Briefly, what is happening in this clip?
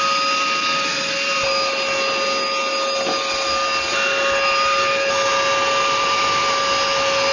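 Cordless handheld vacuum cleaner running steadily with a motor whine while picking up dog hair; the whine shifts slightly in pitch a few times as the load on the motor changes.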